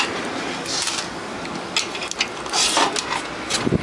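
Scattered clicks, light clinks and scraping of loose small metal hardware (nuts and washers) being handled on a workbench, with a dull knock about four seconds in.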